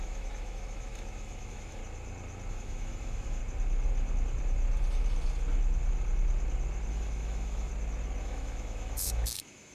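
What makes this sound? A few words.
clock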